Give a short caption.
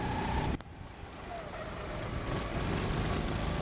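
Kart engine heard from on board, rising steadily in pitch as it accelerates.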